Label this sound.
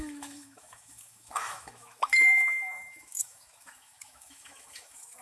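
metal clink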